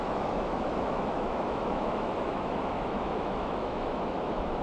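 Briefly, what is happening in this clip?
Pacific Ocean surf breaking continuously on the beach, a steady wash with only slight swells in loudness, mixed with wind blowing, including a low buffeting rumble of wind on the microphone.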